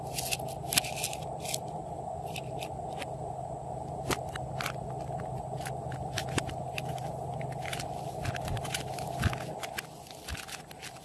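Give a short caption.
Pink fluffy slime being grabbed and stretched by hand, crackling and tearing with many small pops.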